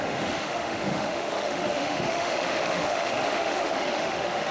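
Steady wind noise on the microphone over choppy water, with a steady drone underneath.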